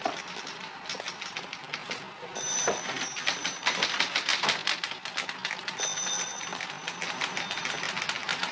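Typewriter typing rapidly from about two seconds in, a dense run of sharp key clacks. Brief high rings sound twice.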